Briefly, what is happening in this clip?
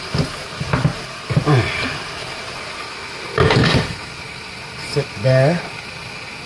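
Wooden spoon stirring food in a metal cooking pot, knocking against the pot several times.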